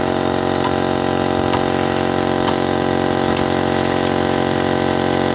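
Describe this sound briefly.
Air compressor running with a steady hum while it pressurises a welded fuel tank for a leak test.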